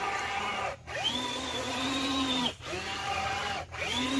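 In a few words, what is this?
RC car motor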